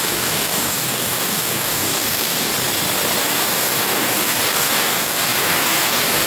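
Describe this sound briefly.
Walk-behind concrete floor saw running steadily while its 20-inch diamond blade wet-cuts a concrete slab, a continuous grinding hiss of the blade over the engine's hum.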